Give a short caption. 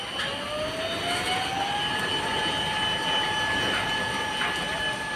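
Manlift drive motor whining as it speeds up.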